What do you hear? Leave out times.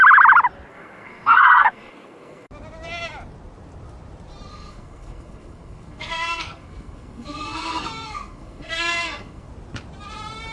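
Goats bleating.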